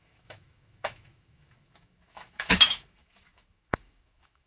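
Scattered light clicks and knocks, with a louder clinking clatter a little past halfway and a sharp click about four seconds in.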